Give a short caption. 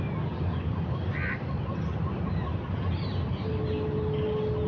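Wild birds chirping and calling now and then, short sharp notes and a few falling chirps, over a steady low rumble.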